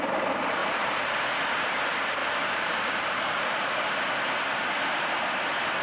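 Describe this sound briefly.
Simjet 1200 model jet turbine (18 lb thrust) running on a test stand: a steady jet roar with a faint high-pitched whine over it.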